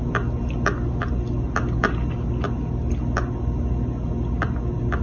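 Light, sharp ticks at uneven intervals, roughly one or two a second, over a low steady hum.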